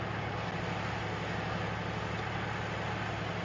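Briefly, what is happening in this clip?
Heavy tracked dozer vehicle's engine running hard under load, its pitch shifting a few times as the revs change.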